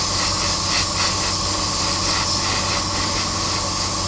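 Airbrush spraying paint in a steady hiss, with a steady low hum underneath.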